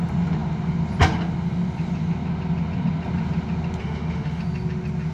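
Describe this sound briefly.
Tata Hitachi crawler excavator's diesel engine running steadily while it digs, with scattered metallic clanks and knocks of the bucket and tracks against rock and soil.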